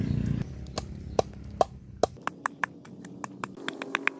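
Pestle pounding garlic, shallot and chili in a mortar: a few spaced, ringing knocks, then quicker even taps at about three to four a second from about halfway through.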